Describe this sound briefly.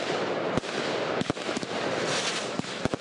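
Fireworks display firing a dense barrage.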